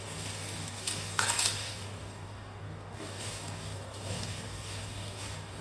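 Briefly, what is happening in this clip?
Gloved hand tossing and squeezing wide rice noodles with dark soy sauce in a bowl: soft squishing and the crinkle of a plastic glove.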